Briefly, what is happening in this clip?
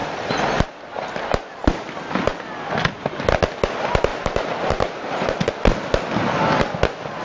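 Aerial fireworks display.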